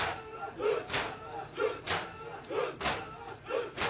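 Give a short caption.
Crowd of male mourners performing matam.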